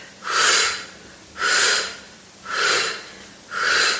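A woman's forceful breaths out through the mouth, four short hissing exhalations about a second apart, each paced with a repetition of a Pilates leg exercise.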